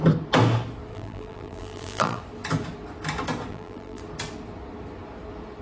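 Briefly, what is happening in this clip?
Parkside wire welder stitch-welding the sheet-steel sill of a car.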